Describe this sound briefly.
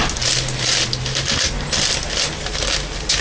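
Meilong 10x10 Rubik's cube being turned by hand, its plastic layers sliding with a run of irregular clicks and scrapes.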